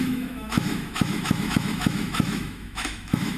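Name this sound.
airsoft rifle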